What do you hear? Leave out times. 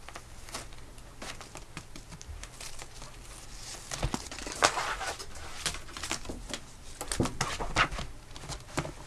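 A cat's claws scratching and raking a fabric cushion while she grapples and bites a ribbon toy, in irregular bursts of scratching and rustling with small clicks.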